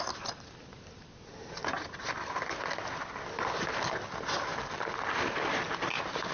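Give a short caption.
Handling noise.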